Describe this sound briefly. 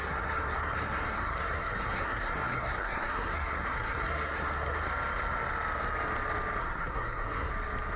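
RC model airplane's motor and propeller heard from a camera on board, with wind rushing over the airframe. The motor note rises and falls.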